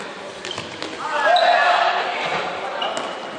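Voices shouting and calling out in a reverberant sports hall, loudest about one and a half seconds in, with a few sharp thuds of balls bouncing and striking the hard court floor.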